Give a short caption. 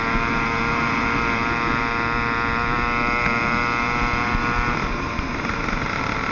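Small 60/80cc motorbike engine running as it rides along, over a rushing haze of wind on the microphone. Its steady note drops away and comes back several times.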